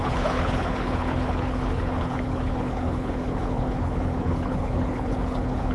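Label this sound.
sea waves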